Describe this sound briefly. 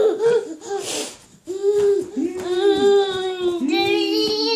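A baby laughing hard.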